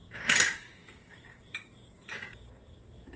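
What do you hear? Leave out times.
Hydraulic floor jack clanking and clicking as its steel handle is set in and pumped to raise the car.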